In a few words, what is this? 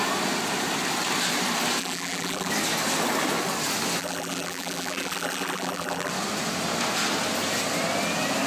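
forklift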